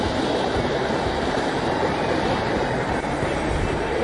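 Steady rushing of a mountain stream's water.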